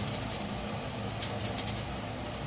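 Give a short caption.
Eels sizzling and crackling on a wire grill over charcoal, with many fine pops, over the steady hum of a ventilation fan.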